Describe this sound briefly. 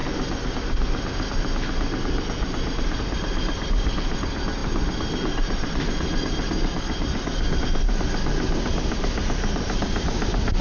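Model live-steam plant running on steam: steady hissing steam with the fast, even beat of small Stuart steam engines.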